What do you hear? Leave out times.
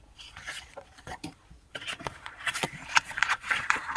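Heavy kraft card from a hanging file folder being folded by hand: the card rustles and crinkles as flaps are bent over and pressed down, with a few light knocks against the cutting mat.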